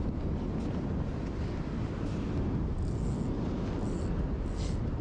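Strong wind buffeting the microphone, a steady low rumble.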